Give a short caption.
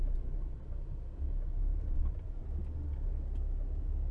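Heavy lorry's diesel engine running, heard from inside the cab while driving, a low steady rumble. It grows louder in the later part.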